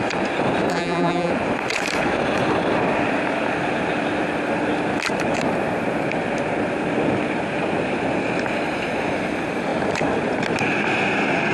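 London Fire Brigade fire-rescue boat running at speed out on the river, heard as a steady rushing engine and wake noise mixed with wind. A few sharp clicks and knocks come through at intervals.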